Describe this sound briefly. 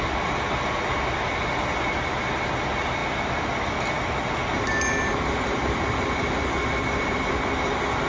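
Passenger train running, a steady rumble and rushing noise.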